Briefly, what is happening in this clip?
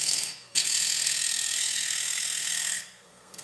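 Bowl gouge cutting a spinning basswood bowl blank on a wood lathe at 1400 RPM: a steady hiss of shavings in long passes, broken about a dozen times by short gaps where the tool comes off the wood.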